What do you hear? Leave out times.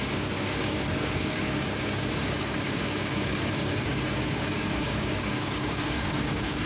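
Industrial shredder and its pneumatic conveying blower running steadily: a continuous machine hum with a rush of air and a few steady tones.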